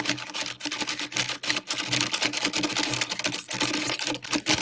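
Plastic Akedo Ultimate Arcade Warriors battle controllers pumped rapidly by hand: fast, uneven plastic clicking and clacking as the figures' arms and weapons swing and strike each other.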